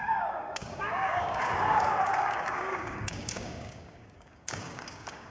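Kendo fencers' drawn-out kiai shouts. A few sharp knocks of bamboo shinai and stamping feet on the wooden floor come about a second in and again in the second half.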